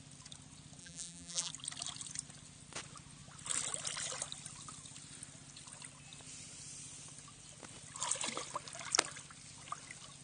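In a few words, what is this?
water splashing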